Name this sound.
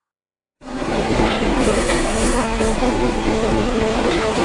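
rumble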